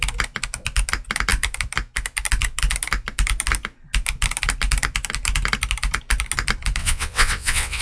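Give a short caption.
Continuous fast typing on a Redragon K649 Elf Pro mechanical keyboard with transparent polycarbonate OEM-profile keycaps, a dense run of key clacks, close-miked.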